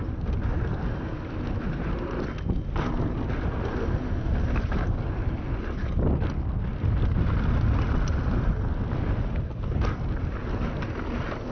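Wind buffeting the microphone over the rattle of a mountain bike running down a rough dirt trail, with a few sharp knocks from bumps along the way.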